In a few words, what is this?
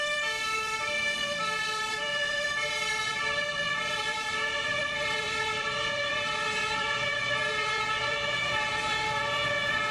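siren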